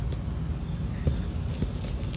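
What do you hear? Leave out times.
Soccer ball being dribbled on grass.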